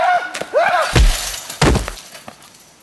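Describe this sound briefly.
A person screaming.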